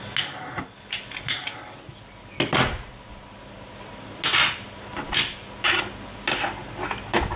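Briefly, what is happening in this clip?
Sharp clicks and knocks of small metal parts being handled and set down on a metal stand, about a dozen separate taps at irregular intervals.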